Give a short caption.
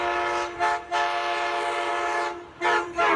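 Amtrak Pacific Surfliner train's horn blowing a loud chord.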